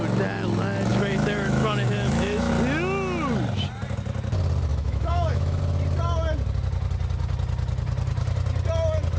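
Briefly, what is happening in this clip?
Polaris RZR Turbo side-by-side engine revving up and falling back again and again as it crawls slowly up rock ledges, with voices in between.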